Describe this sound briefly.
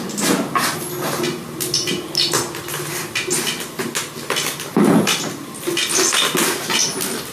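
Scattered clinks and knocks of seasoning jars, a spoon and a wok being handled on a tabletop.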